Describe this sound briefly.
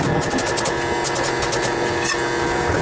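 Irregular light metal clicks and taps from hands working on a tubular steel railing frame, over a steady hum.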